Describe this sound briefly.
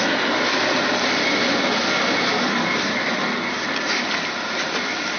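Plastic-film shredder running steadily, cutting wet used plastic bags into strips.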